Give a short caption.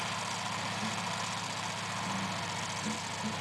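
M4 Sherman tank engine running steadily as the tank drives away over sandy ground.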